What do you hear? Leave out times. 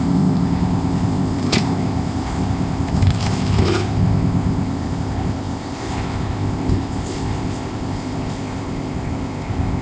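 Steady low machine hum with a few evenly pitched tones, with a few brief sharp clicks from knife work on the tuna.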